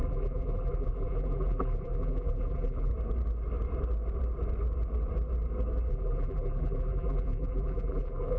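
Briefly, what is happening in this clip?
Wind buffeting on the microphone of a moving bicycle's camera, a heavy low rumble, with road noise from riding through traffic. Under it runs a steady hum that slowly wavers in pitch.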